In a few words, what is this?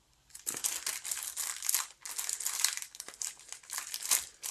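plastic bag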